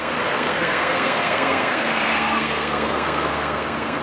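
Street traffic: a motor vehicle's engine passing close by, its noise swelling over the first second or two and then easing off.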